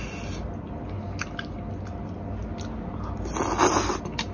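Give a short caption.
Close-up mouth sounds of eating instant noodles.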